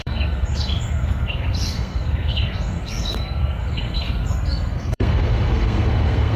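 Songbirds chirping and singing in quick, short calls over a steady low rumble, with one sharp click about three and a half seconds in. The birdsong breaks off about five seconds in and the low rumble grows louder.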